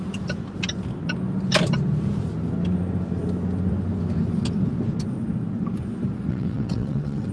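Steady low hum of a car's engine and road noise heard inside the moving car's cabin, with a few short clicks and taps, the loudest about one and a half seconds in.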